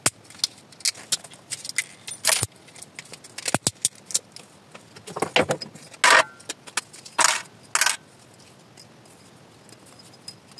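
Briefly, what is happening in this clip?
Small metal parts of a dismantled electricity meter clicking and clattering as they are handled.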